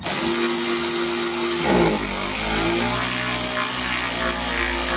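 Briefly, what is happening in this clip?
A cordless electric ratchet driving bolts.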